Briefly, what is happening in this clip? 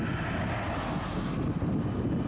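Highway traffic going past close by: semi trucks and pickups passing one after another, a steady rush of tyres and engines that swells with each pass-by, with a few tones that slide down in pitch as vehicles go by.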